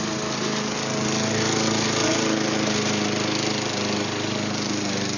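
A small engine running steadily with an even, unchanging hum.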